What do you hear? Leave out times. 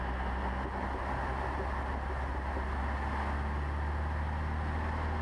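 Single-engine propeller plane heard from inside the cockpit: the engine throttled back, with air rushing past the canopy through a power-off stall and one-turn spin. The engine's note shifts in pitch.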